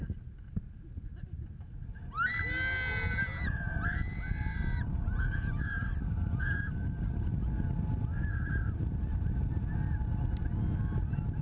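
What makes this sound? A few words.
wind noise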